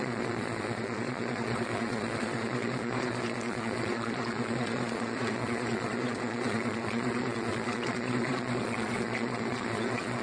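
1970s- or 80s-era Maytag top-load washing machine running steadily, its motor humming with water moving in the tub, typical of the pump draining the tub.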